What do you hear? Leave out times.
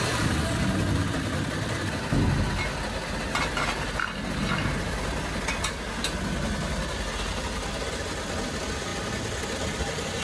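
A lathe turning a cast aluminium ceiling-fan motor cover, with sharp metal clinks and a steady hum.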